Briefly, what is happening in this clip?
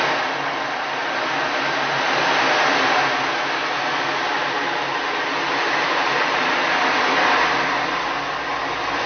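A 16-inch (42 cm) ocean drum tilted slowly back and forth.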